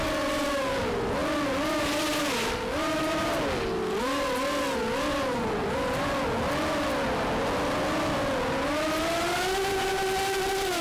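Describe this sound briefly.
Armattan F1-4B racing quadcopter's Cobra 2204 2300 kV brushless motors and propellers whining, the pitch rising and falling constantly with the throttle, over a rush of air noise.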